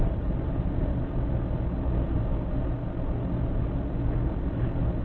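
Steady, dense rumbling background noise with no distinct knocks or voices, heaviest in the low range.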